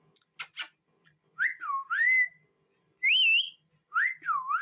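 A rose-ringed parakeet (Indian ringneck) whistling: a string of clear sliding whistles that rise and fall in pitch, ending near the end in a louder, harsher wavering whistle. A couple of short clicks come about half a second in.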